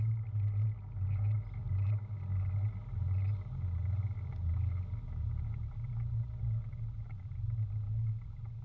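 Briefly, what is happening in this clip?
Steady low rumble of wind buffeting and road vibration on the action camera's microphone while cycling.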